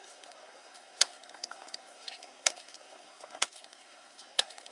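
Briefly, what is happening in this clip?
Double-bit True Temper Kelly Works Flint Edge axe striking a round of poplar with short, controlled strokes.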